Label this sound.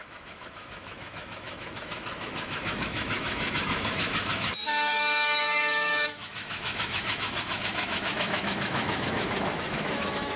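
diesel locomotive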